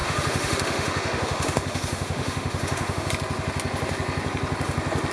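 ATV engine idling with a steady, rapid low pulse, with a few faint clicks over it.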